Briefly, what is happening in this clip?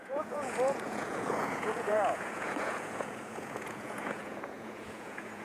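Skis sliding over packed snow at speed, a steady rushing hiss mixed with wind on the camera microphone.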